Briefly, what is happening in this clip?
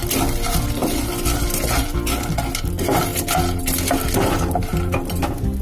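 A spatula stirring and scraping fox nuts (makhana) around a nonstick pan as they roast in ghee: frequent short scrapes and knocks over a light sizzle.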